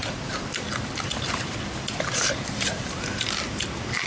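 Close-up eating sounds: two people biting and chewing pieces of green banana, with many short, sharp mouth clicks and crunches at an irregular pace.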